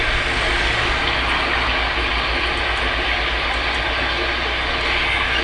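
Steady background hiss over a low hum, with no speech.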